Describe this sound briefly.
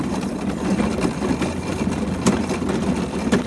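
Horse-drawn carriage on the move behind a trotting Hackney horse: a steady rumble of the wheels on a sandy grass track, mixed with hoofbeats and many short clicks and rattles from the carriage and harness.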